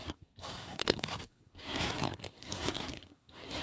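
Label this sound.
mung beans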